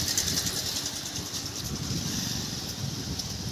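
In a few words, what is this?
motorcycle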